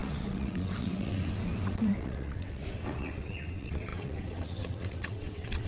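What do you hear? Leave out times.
Eating with the hands: faint clicks and soft noises of fingers mixing rice and food and of chewing, over a steady low rumble.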